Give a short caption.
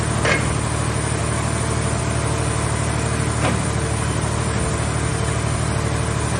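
Mobile scrap car baler's power unit running steadily as its hydraulic grapple crane swings a crushed car body, a constant low hum.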